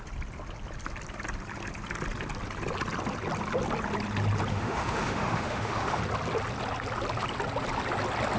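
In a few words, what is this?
water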